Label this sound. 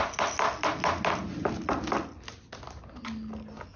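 tapping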